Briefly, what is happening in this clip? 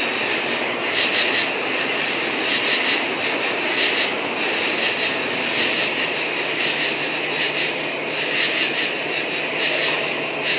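Crickets and katydids calling together in a dense, high-pitched chorus. A steady trill runs underneath.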